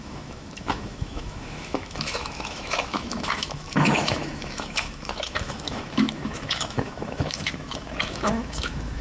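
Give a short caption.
Close-up mouth sounds of people eating roast chicken and pasta with their hands: chewing, biting and soft wet smacks.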